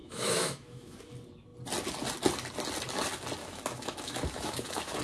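Plastic snack wrapper crinkling and rustling as it is handled, starting about two seconds in.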